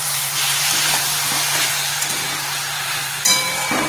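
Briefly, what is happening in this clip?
Boiled eggs, potatoes and tomato masala sizzling in a non-stick wok while a spatula stirs and scrapes them.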